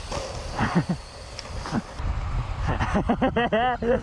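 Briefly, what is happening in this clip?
Wind buffeting the camera's microphone as a BMX bike rolls fast along the track, a steady low rumble with tyre noise.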